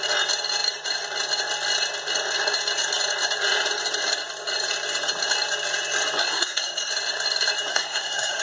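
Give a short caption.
Stainless-steel electric fruit juicer running steadily under load, its motor humming and its spinning grater shredding fruit pressed down the feed chute, with a continuous fine mechanical rattle.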